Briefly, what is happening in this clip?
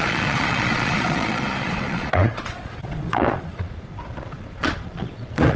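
A claw hammer striking a star-shaped template laid on a pine tabletop, five sharp irregular blows, the last two close together.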